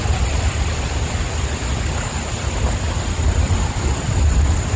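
Wind buffeting the microphone as an uneven low rumble, over a steady hiss.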